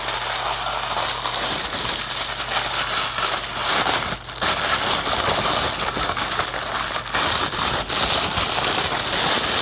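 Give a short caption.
Packaging crinkling and rustling steadily as hands rummage through a toy's box and pull out a wrapped piece.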